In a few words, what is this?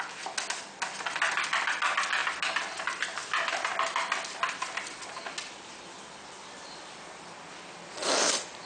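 dog scratching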